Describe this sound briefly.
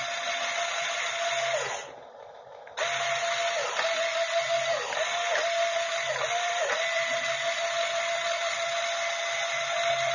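Small geared electric motor drive of a home-built RC excavator arm whining steadily as it moves the boom and arm. It runs in four stretches with short pauses between them, and the whine sinks in pitch each time it stops. In the last stretch it dips briefly several times.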